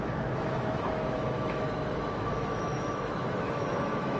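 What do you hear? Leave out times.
Electric city trams moving past at close range on street track.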